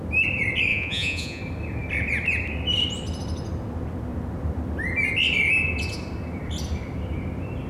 I lived here for 15 yearsand one morning i woke up with this beautifull blackbird from the tree behind the house
Noord-Holland, Nederland, 1 May 1999